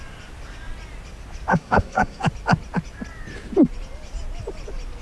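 An older man laughing heartily: a run of about eight short "ha"s, each falling in pitch, ending on a louder, longer one about four seconds in.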